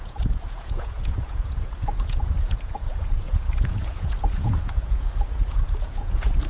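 Wind blowing on the microphone, a rumbling, fluctuating noise, over water lapping at an outrigger boat's hull, with scattered light clicks.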